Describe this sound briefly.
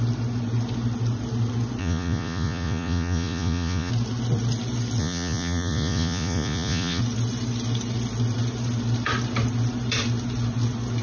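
Hot oil sizzling steadily as battered onion rings deep-fry in a cast iron skillet, over a steady low hum.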